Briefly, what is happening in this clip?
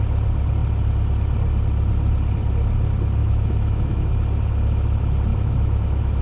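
Zenith CH-750 Cruzer's engine and propeller running at low taxi power, steady.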